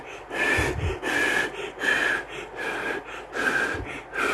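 A man blowing on a forkful of steaming hot instant noodles to cool them, in short breathy puffs about one every half second.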